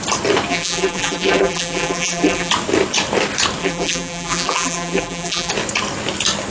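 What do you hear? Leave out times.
Mouth sounds of a man eating chicken curry and rice by hand: chewing and lip-smacking, made up of many short, irregular wet clicks and smacks.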